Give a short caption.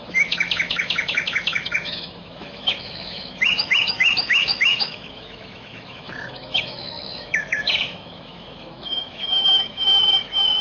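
Birds calling.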